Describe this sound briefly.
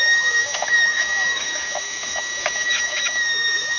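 Ridgid random orbital sander running on plywood with a steady high whine, and scattered light clicks and taps throughout.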